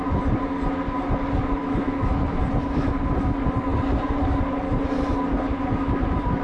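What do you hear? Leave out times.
750-watt Synch Super Monkey electric bike riding at steady speed on pedal assist: a steady electric-motor whine over fat-tyre rumble on tarmac, with wind buffeting the chest-mounted camera's microphone.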